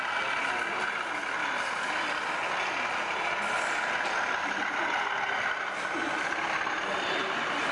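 Recorded diesel engine sound from a sound-fitted model Class 37 locomotive running steadily, a continuous engine hum with a steady whistle in it.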